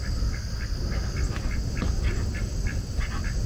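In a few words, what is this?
insects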